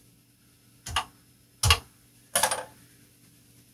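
Keys pressed on a Commodore PET 4032's mechanical keyboard: three separate clacks under a second apart, the last a little longer, over a faint steady low hum.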